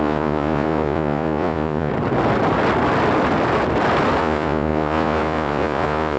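Steady wind rush on the microphone with the running noise of a moving motorbike.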